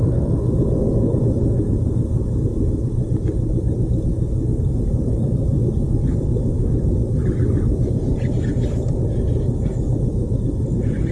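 A steady, loud low rumble with no clear pitch, with a few faint higher ticks in the second half.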